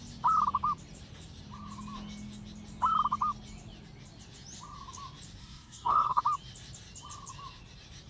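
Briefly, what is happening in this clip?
Zebra dove cooing.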